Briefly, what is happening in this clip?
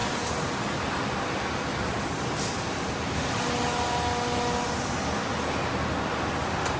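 Automatic wood-strip gluing and panel-cutting line running.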